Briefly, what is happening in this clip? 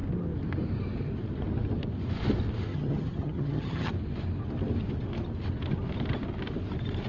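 Inside a moving bus: steady engine and road rumble as it drives along an unpaved street, with a few knocks and rattles.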